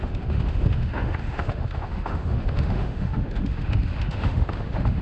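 Wind buffeting the microphone of a helmet-mounted camera on a fast mountain-bike descent over dirt singletrack, with a dense run of clicks, knocks and rattles from the bike's tyres, chain and frame going over roots and rocks.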